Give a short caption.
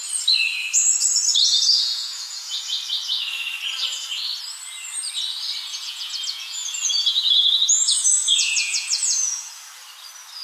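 Songbirds singing.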